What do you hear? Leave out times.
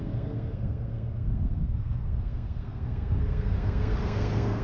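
Wind and road noise on an action camera's microphone as a footbike rolls downhill, with vehicle engines running nearby.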